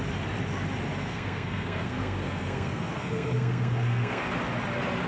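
City road traffic: a steady din of vehicle engines and tyres, with a louder engine note swelling briefly about three and a half seconds in.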